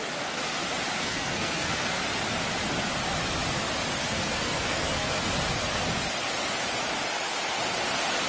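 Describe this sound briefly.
River water pouring over a curved concrete dam spillway and churning in the white water below.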